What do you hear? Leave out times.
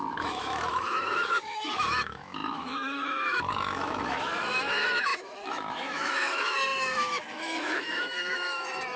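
Several pigs grunting and squealing, their calls overlapping almost without a break, with a few short lulls.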